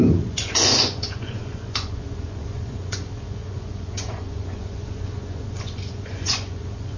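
Wine-tasting mouth sounds: a short voiced 'mm' right at the start and a quick hiss of drawn-in air about half a second in. A few soft, scattered mouth clicks and smacks follow as the wine is held and tasted.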